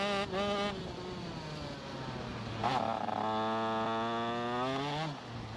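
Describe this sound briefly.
Stock Honda 125cc two-stroke shifter kart engine heard onboard under racing load, its pitch climbing as it accelerates through the gears and dropping back for corners, over and over.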